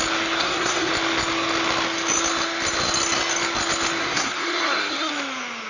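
White electric hand mixer beating egg whites and sugar into a soft meringue in a glass bowl: a steady motor hum with whisking noise from the beaters, the motor's pitch sliding down near the end as it slows.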